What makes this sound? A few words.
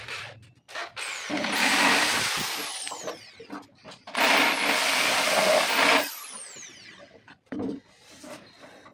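power drill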